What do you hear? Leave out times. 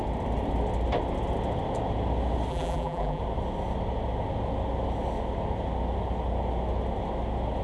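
Steady low rumble of a charter fishing boat's engine running.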